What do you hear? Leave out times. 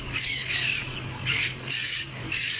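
Steady high-pitched insect drone of crickets or cicadas, with frequent short bird chirps and calls over it.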